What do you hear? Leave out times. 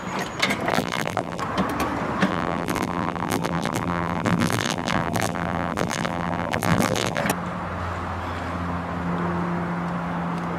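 Vespa scooter engine being kick-started: a series of clattering kicks.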